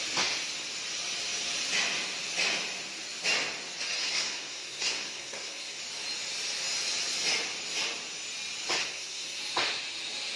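DC TIG welding arc from a KorWeld DC TIG 350A on 16 mm stainless steel: a steady hiss, broken by short louder pulses at irregular spacing, roughly once a second.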